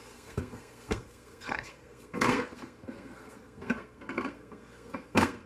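A handful of sharp knocks and clatters as a soap-loaf mold liner is handled and set into its wire mold frame, the loudest about two and a half and five and a half seconds in.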